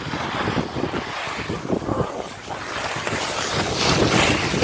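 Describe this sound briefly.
Wind rushing over the microphone of a skier moving downhill, mixed with the hiss and scrape of skis on hard-packed snow, rising and falling unevenly.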